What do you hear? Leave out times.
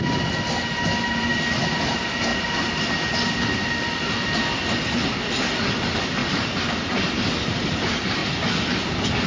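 Intermodal container freight train, hauled by an E.494 electric locomotive, rolling past with its wagon wheels clattering over the rail joints.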